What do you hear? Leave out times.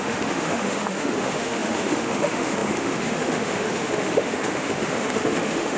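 Shallow rocky stream running over stones and small cascades: a steady rush of water with constant splashing and gurgling.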